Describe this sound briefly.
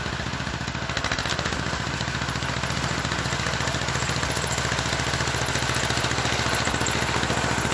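John Deere 420 crawler's two-cylinder engine running steadily as the crawler pushes snow with its blade.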